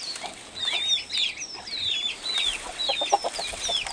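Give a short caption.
Many small birds chirping in quick, high, falling notes, with chickens clucking among them and a few sharp knocks.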